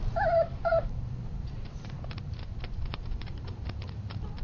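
Small dog whining: one falling whine at the start and two short ones about half a second and half a second in, followed by a run of light, quick clicks.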